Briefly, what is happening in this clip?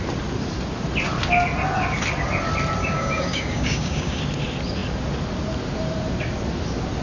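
Yellow-vented bulbul calling from a tree.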